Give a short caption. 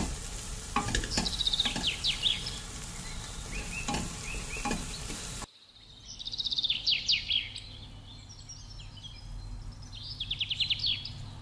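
A spoon stirring and scraping a dry, cooking filling in a metal pot, with a small bird chirping over it; after an abrupt cut.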